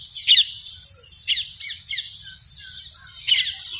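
A flock of small birds calling: a handful of short, sharp chirps that fall in pitch, scattered through the seconds, over a steady high hiss.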